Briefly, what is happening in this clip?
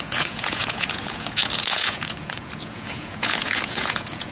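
Plastic wrapper of a Status basketball trading-card pack crinkling and tearing as it is ripped open by hand.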